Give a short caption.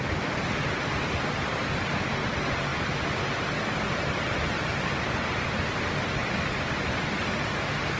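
Steady, loud din of a roasted-peanut processing line: conveyor belts and their gear motors running, with peanuts spilling off a belt.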